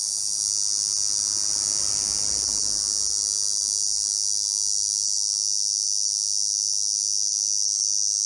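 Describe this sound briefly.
A Ko-ezo-zemi cicada (Lyristes bihamatus) singing.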